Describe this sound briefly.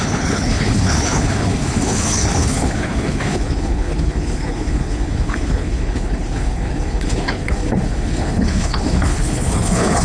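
Steady hum of a South Western Railway electric train standing at the platform.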